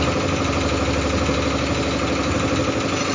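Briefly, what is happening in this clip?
An engine running steadily at an even speed.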